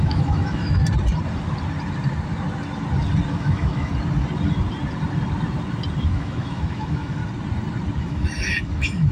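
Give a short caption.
Road noise inside a moving car's cabin: a steady low rumble of tyres and engine, with a faint hum.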